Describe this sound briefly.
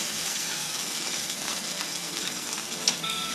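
Fried rice sizzling in a hot nonstick frying pan, a steady hiss.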